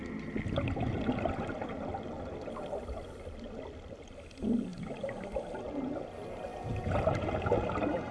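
Scuba divers' regulator exhaust bubbles heard underwater, coming in bursts about every three seconds as a diver breathes out.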